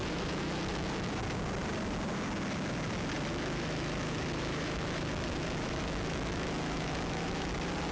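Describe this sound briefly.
Racing kart engine running hard on track, heard from onboard and loud.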